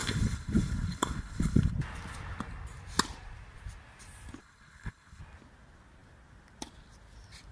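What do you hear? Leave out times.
Tennis ball strikes.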